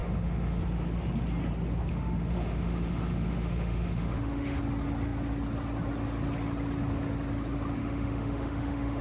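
Small electric outboard motor humming steadily as a small boat moves through the water, with an even rush of water and wind over it. About four seconds in, the hum changes to a higher steady pitch.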